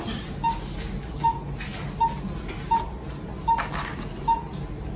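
Patient monitor's pulse oximeter beeping once per heartbeat, a short high beep repeating evenly about every three-quarters of a second. Light rustling and clicks of the plastic kit tray and packaging being handled.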